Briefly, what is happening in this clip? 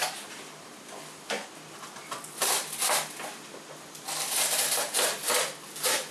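Cardboard shipping box being opened by hand.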